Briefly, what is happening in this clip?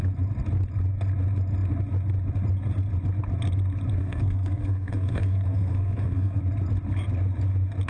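Steady low rumble picked up by a GoPro Hero 2 mounted on a bicycle's seat post while riding: wind and road vibration on the camera, with motor traffic close behind.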